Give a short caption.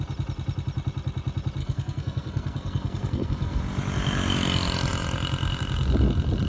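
Small motorcycle engine idling with a rapid, even putter.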